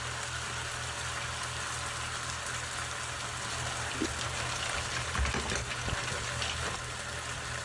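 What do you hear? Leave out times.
Mussels cooking in a wine-and-water sauce in a pan on a gas burner.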